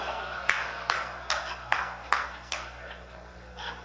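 Six slow, evenly spaced hand claps, about two and a half a second, growing fainter, over a steady low hum.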